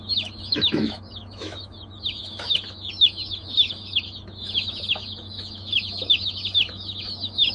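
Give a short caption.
A box of baby chicks peeping continuously, many rapid high cheeps that slide downward and overlap. A low steady hum runs underneath, with a few soft knocks.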